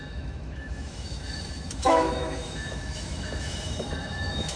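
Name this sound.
train horn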